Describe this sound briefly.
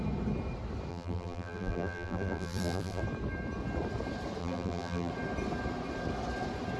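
Approaching EMD GP38-2 diesel locomotive, its engine rumbling steadily.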